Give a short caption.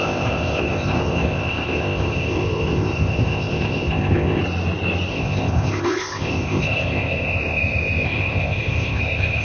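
A moving bus running along the road: engine hum and road noise, with a steady high-pitched whistle over it throughout.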